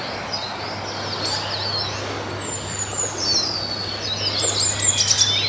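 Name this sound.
birds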